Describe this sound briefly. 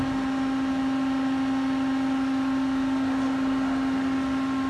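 Powered-up Takisawa EX-106K CNC gang tool lathe humming steadily with one constant low tone and fainter higher tones above it. A few short sharp clicks or knocks come through in the first two-thirds.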